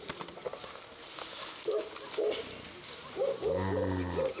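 A yak grunting: short, repeated grunts, then one longer, deeper grunt about four seconds in.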